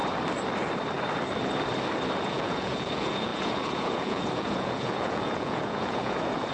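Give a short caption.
Royal Navy AgustaWestland Merlin helicopter hovering low: the steady noise of its three turboshaft engines and five-bladed main rotor, with a thin, steady high turbine whine over it.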